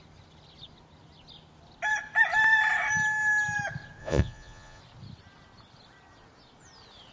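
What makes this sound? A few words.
rooster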